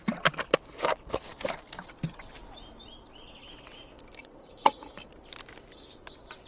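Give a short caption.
Steady high insect buzz, like crickets.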